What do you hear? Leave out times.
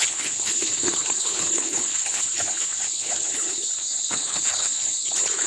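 Steady high-pitched drone of forest insects, with footsteps rustling through dry leaf litter.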